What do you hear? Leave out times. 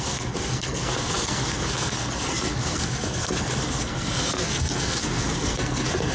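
Quilted cotton zipper pouch being turned right side out by hand: faint rustling of fabric with scattered soft ticks.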